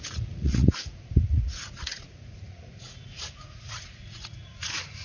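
Bundle of dry twigs swept and scraped across a concrete floor by a monkey: repeated short, scratchy strokes at about two a second. A couple of dull thumps sound about half a second in.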